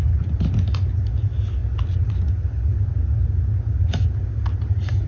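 Hands picking up and turning a hard plastic robot dog toy, a Hasbro 2007 I-Dog: scattered light clicks and taps of fingers and parts against the plastic shell, over a steady low hum.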